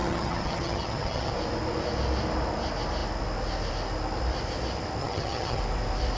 W Arthur Hart St, Fayetteville, AR, USA - Late-night AM and Open Window (WLD2018)
A brief survey of the AM band with the bedroom window open in Fayetteville, Arkansas. A GE clock radio (Model No. 7-4612A) is tuned from 540 to 1600 kHz. Also traffic from Highway 71/Interstate 49, about 200 feet away, and cicadas. For World Listening Day 2018. Recorded via Olympus LS-10 with built-in stereo mics.